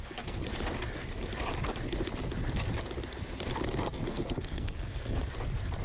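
Wind buffeting the microphone as a mountain bike descends a dirt trail at speed, with tyres on dirt and frequent short clicks and knocks as the bike rattles over the rough ground. There is a sharper knock about four seconds in.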